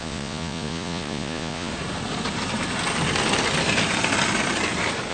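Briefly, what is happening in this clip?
Ryko SoftGloss Maxx automatic car wash spraying tri-foam over the car, heard from inside the cabin: a steady hiss of spray over the machine's running noise.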